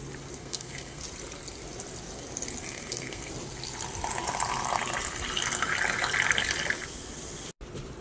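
Sparkling water poured in a steady stream into a glass pitcher, fizzing and splashing. The pouring tone rises in pitch as the pitcher fills, and the pour stops suddenly about six and a half seconds in.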